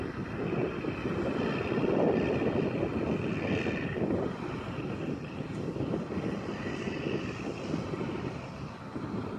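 John Deere tractor's diesel engine running under way as it tows a large three-axle trailer, a steady rumble that is loudest a couple of seconds in as it passes closest, then eases off slightly.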